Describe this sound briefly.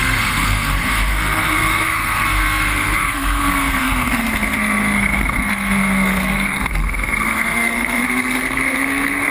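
Onboard sound of a Formula Jedi single-seater racing car's engine at full throttle, rising in pitch through quick upshifts.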